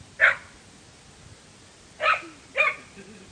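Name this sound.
dog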